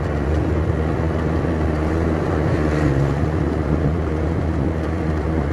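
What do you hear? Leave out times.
Motorcycle engine running steadily at riding speed, heard from on the bike over road and wind noise; its pitch shifts a couple of times as the rider eases off and speeds up again.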